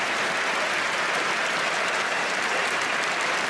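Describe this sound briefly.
Large stadium crowd applauding, a dense and steady clapping.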